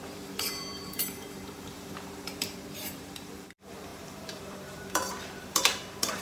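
A metal spoon clinking and scraping against a dish in irregular short strikes, some ringing briefly, over a steady low hum.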